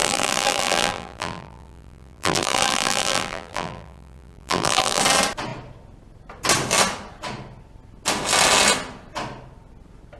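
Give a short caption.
Electric arc welding.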